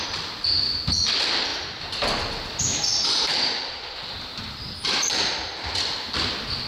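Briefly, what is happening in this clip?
A squash rally.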